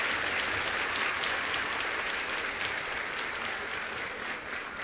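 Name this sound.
crowd applause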